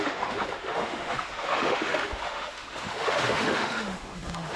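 Swamp water sloshing and splashing in irregular surges.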